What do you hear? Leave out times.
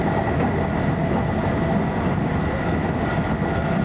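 Metro-Cammell electric multiple-unit train running at speed, heard from inside the passenger car: a steady rumble of wheels on track with a thin, high whine held above it.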